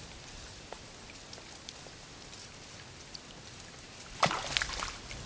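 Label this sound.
water splash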